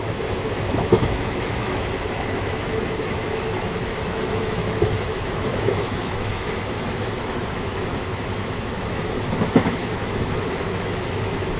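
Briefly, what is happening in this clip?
Indian Railways train running on the track with a clickety-clack.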